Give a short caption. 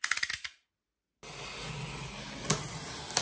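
A utility knife cutting packing tape and plastic wrap, and a cardboard box being opened and handled. The sound is an irregular run of scrapes, rustling, crinkling and knocks.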